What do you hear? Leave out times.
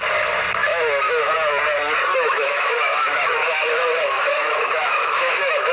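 Voices received over a CB radio's speaker, thin and band-limited under constant static.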